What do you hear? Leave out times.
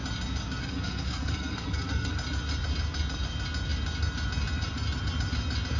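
GE four-axle Dash 8 diesel locomotive running slowly past.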